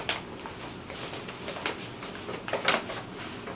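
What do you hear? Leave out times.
Paper rustling as the pages of a large book and loose sheets are leafed through by hand, in several short swishes.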